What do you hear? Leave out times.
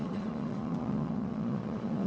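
Cummins ISL diesel engine of a 2006 Orion VII city bus running under way, heard from inside the passenger cabin.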